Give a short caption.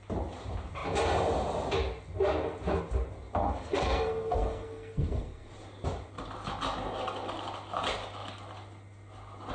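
Small parts of a model railway overhead-line mast being handled and fitted by hand.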